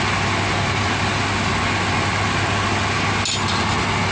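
Steady even hiss with a low hum underneath, and one short sharp click about three and a half seconds in.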